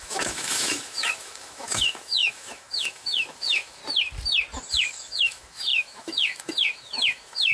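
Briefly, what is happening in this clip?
A chick peeping over and over.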